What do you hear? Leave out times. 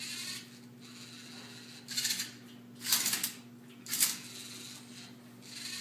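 LEGO Mindstorms NXT motors whirring in short spurts as the Tilted Twister Rubik's cube solver turns and tilts the cube to scan its colours.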